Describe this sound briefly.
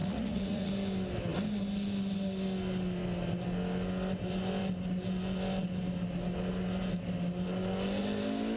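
Ferrari 458 Challenge's V8 engine from inside the cockpit, running hard at high revs. Its note mostly holds steady with short steps.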